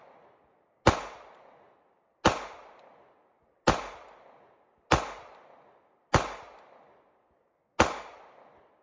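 Seven shots from a 9mm Sig Sauer P365XL pistol fired at a slow, steady pace, roughly one every second and a half. Each sharp report fades away over about a second.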